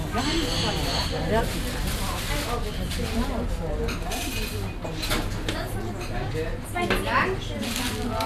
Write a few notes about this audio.
mittags in der koelner traditions bäckerei, verkaufsgespräche, tütenknistern, soundmap nrw - social ambiences - sound in public spaces - in & outdoor nearfield recordings